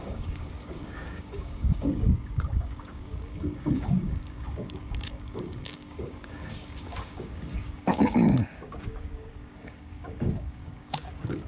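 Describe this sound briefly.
Wind buffeting the microphone and small waves slapping against a boat's hull at sea, in irregular low rumbles and light knocks.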